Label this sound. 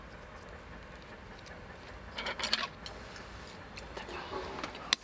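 tableware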